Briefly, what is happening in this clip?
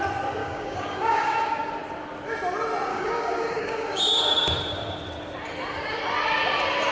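Indoor handball court sound: a handball bouncing on the floor as players dribble and pass, with players calling out.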